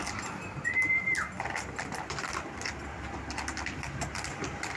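Light plastic clicking and tapping as small plastic cups are handled and fitted into the holes of a plastic bucket lid, irregular and faint. About a second in, a short whistle holds one pitch for half a second, then drops.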